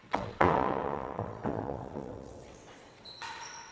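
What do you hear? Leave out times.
Real tennis balls being hit and bouncing off the court's floor and walls: a series of sharp knocks, each ringing on in the hall's echo.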